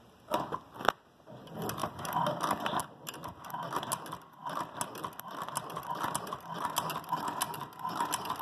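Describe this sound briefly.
Hand-cranked Chinese cobbler's sewing machine stitching through heavy canvas, its needle and mechanism clicking and clattering.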